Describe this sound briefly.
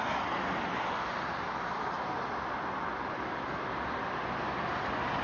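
Steady road traffic noise from cars passing on a busy multi-lane road, swelling as vehicles go by.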